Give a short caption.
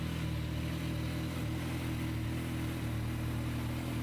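Suzuki GSX650F's inline-four engine idling steadily.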